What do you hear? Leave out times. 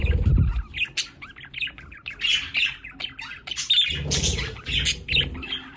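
A small flock of budgerigars chattering, with quick chirps, warbles and squawks and many sharp clicks. A few short low thumps come in between.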